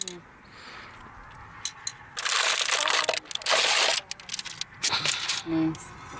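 Crumpled wrapping crinkling and rustling as it is pulled off a freshly spray-painted steel wheel's hub, in two loud bursts about two and a half and three and a half seconds in.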